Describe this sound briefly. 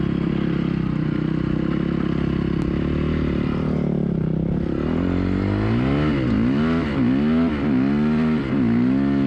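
Dirt bike engine running loud, revving up and down over and over.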